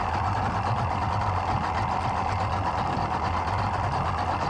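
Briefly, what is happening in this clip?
A boat's outboard motor runs steadily, pushing the boat along.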